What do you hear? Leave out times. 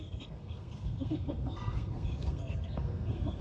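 Pekin ducklings peeping in small high chirps.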